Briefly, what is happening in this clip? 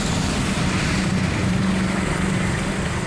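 Steady roadside traffic noise, with motor vehicle engines running on the street.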